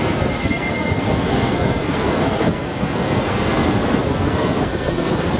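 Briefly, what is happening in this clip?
Airflow rushing over a hang-glider-mounted camera's microphone in flight: loud, steady wind noise.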